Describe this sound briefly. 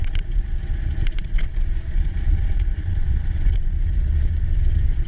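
Snowmobile engine running under way, with many sharp ticks of snow spray striking the camera.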